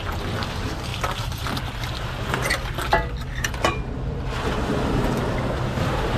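Metal boat-launching trolley rattling as it is dragged on its wheels over a pebbly beach, with several sharp metallic clinks, over a steady wash of wind and small waves.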